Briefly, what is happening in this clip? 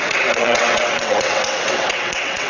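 Spectators clapping and cheering after a badminton rally ends.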